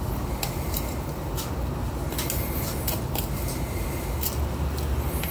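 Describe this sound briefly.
Knife cutting breast meat off a Canada goose carcass: faint, irregular clicks and scrapes as the blade works along the breastbone, over a low steady hum.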